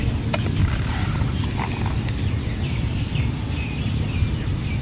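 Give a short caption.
Outdoor ambience: a steady low rumble with a thin steady high-pitched tone over it, and faint bird chirps scattered throughout.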